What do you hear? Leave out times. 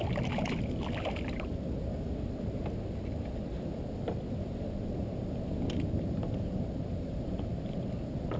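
Steady low rumble of wind buffeting the camera microphone on a kayak.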